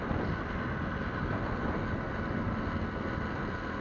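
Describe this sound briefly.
Motorcycle riding steadily at highway speed, heard from a helmet-mounted camera: the engine's running sound mixed with a steady rush of wind and road noise.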